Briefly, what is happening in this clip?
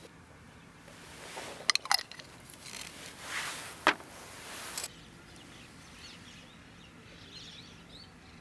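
Liquid pouring and dripping as Italian salad dressing is drizzled over sliced salmon and cucumber, with a few sharp clicks and knocks from handling.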